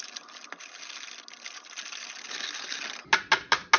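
Hand whisk stirring thick cheesecake batter in a mixing bowl: a wet swishing, then from about three seconds in a quick rhythmic tapping, about six a second, as the whisk knocks against the bowl.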